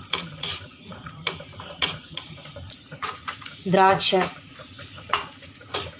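Metal ladle clinking and scraping against a nonstick kadai with many sharp clicks, while cashews and raisins fry in sizzling ghee.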